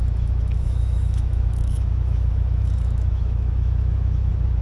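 Wind rumbling steadily on the microphone, with faint fast ticking from the spinning reel near the start as the line is worked against a hooked fish.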